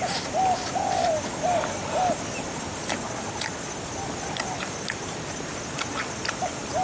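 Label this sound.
animal call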